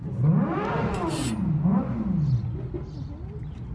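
A young child crying in two long wails that rise and fall in pitch, then whimpering more softly.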